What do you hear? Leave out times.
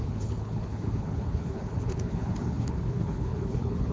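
Steady low rumble of a car in motion: road and engine noise.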